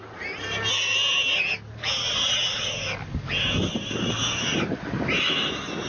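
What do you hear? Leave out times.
Warthog squealing in distress while a lioness grips it by the head and neck.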